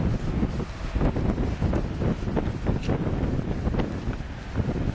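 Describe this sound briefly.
Wind buffeting the camera microphone in uneven gusts, a rough low rumble that swells and eases several times.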